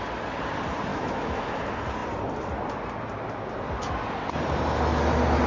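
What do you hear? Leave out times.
Road traffic: steady tyre and engine noise of passing vehicles.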